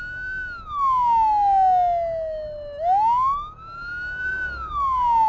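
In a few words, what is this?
siren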